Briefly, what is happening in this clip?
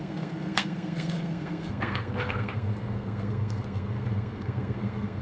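Small clicks and rustles of a rugged plastic watch case and rubber strap being handled and fitted onto a smartwatch.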